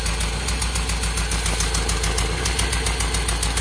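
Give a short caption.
Toyota Soluna's four-cylinder engine idling with a misfire, heard at the tailpipe as a steady 'blub blub blub' exhaust puffing. The misfire is traced to cylinder 2, and a faulty spark plug lead is suspected.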